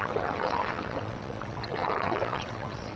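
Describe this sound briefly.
Kayak paddle strokes in the water.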